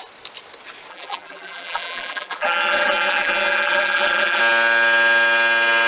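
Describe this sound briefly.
Handheld rotary tool grinding out the intake port of an aluminium motorcycle cylinder head, its high whine wavering in pitch as the bit loads and unloads.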